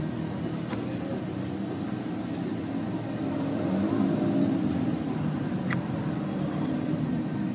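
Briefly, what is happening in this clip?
Steady low background rumble, like distant traffic, with a few light clicks of metal compressor parts being handled.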